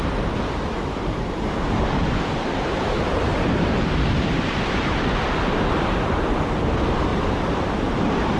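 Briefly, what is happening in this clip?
Ocean surf washing up the sand in a steady rushing noise, with wind buffeting the microphone.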